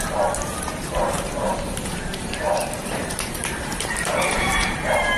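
Shih-poo dog eating wet rice-and-meat food from a stainless steel bowl: wet smacking and chewing roughly once a second, with sharp clicks of teeth or tongue against the metal bowl, more of them in the second half.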